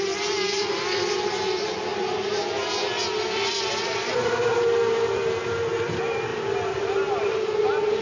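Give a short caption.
A pack of Formula 500 winged sprint cars racing on a dirt speedway, their 500cc single-cylinder engines making a continuous drone that wavers up and down as they lap.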